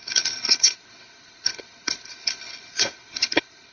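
Basketball trading cards being flipped through by hand: faint, scattered clicks and scrapes of card edges, with one sharper click about three seconds in.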